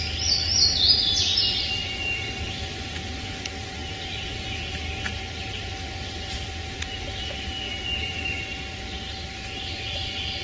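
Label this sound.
wild turkey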